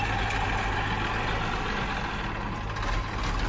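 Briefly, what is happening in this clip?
Massey Ferguson tractor's diesel engine running as it hauls a trolley loaded with soil.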